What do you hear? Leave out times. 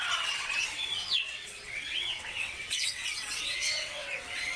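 Many caged songbirds chirping and whistling at once, their short rising and falling calls overlapping without a pause, over a faint low steady hum.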